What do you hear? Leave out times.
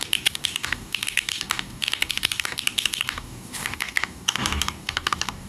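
Custom mechanical keyboard (CKW 80 with a carbon-fibre plate, lubed SWK F3 switches and Domikey Hush keycaps, built without foam) being typed on. A few single keystrokes come first.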